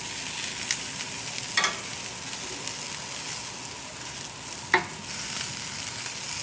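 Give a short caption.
Vegetables sizzling on a hot grill grate, a steady hiss.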